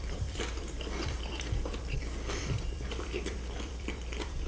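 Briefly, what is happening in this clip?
Close-miked chewing and biting of food (cheddar-and-bacon fries and parmigiana), with many small wet clicks over a faint steady low hum.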